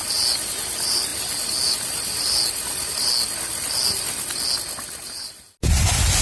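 Crickets chirping: a regular chirp about every 0.7 seconds over a steady high insect drone. Near the end it cuts off abruptly and a much louder noise with a low rumble takes over.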